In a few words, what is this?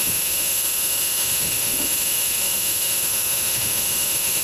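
faucet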